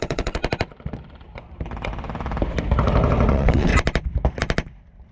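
German WWII-style belt-fed machine gun firing a short, very rapid burst lasting under a second, then a few more quick shots about four seconds in.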